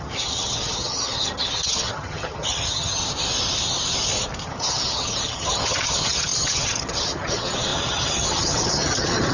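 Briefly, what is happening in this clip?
Aerosol spray paint can hissing in long bursts with short breaks as graffiti outlines are sprayed on a wall.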